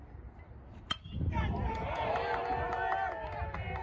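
A metal baseball bat strikes a pitched ball with a sharp crack about a second in. A crowd of spectators breaks into loud cheering and shouting right after the hit.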